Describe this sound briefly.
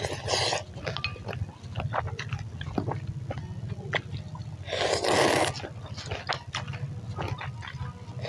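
Noodles being slurped from a bowl of meatball soup.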